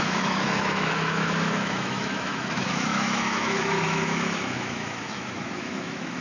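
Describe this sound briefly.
Motor scooters and small motorcycles riding one after another through a narrow lane.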